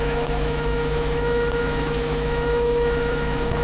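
Steady electrical hum: one constant tone over a lower drone, at an even level. A few faint clicks.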